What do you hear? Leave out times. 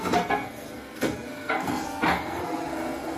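40-ton hydraulic press running.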